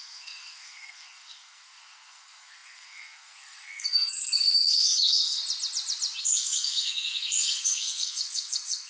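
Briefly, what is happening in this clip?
Songbirds singing in phrases of rapid high trills and chirps, with quieter gaps between phrases.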